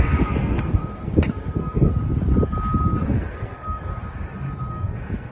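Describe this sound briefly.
Outdoor traffic noise: a low rumble of vehicles passing.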